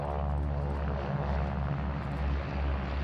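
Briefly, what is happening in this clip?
Four North American T-6 Texans' Pratt & Whitney R-1340 radial engines at takeoff power, a loud steady propeller drone as the formation rolls and climbs.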